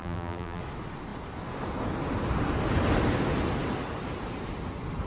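Ocean surf: a rushing wash of waves that swells to a peak about halfway through and then eases off.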